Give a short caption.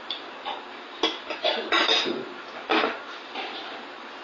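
Metal fork and spoon clinking and scraping against a ceramic plate in a run of sharp clinks and short scrapes.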